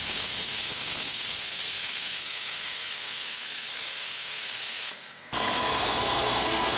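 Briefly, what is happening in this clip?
Thermal Dynamics Cutmaster 60i X air plasma cutter gouging steel with its SL60QD torch.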